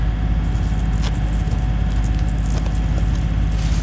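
Steady low rumble of road traffic crossing the concrete highway bridge overhead, with a few light clicks of handling mixed in.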